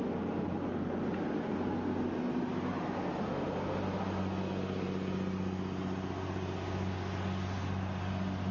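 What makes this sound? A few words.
engine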